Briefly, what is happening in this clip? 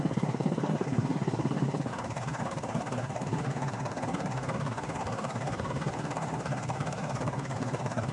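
Aircraft engine noise: a steady rushing roar with a faint high whine.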